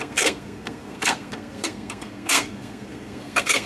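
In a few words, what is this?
cordless drill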